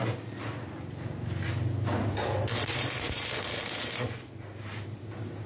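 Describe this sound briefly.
Stick (arc) welding on steel bar.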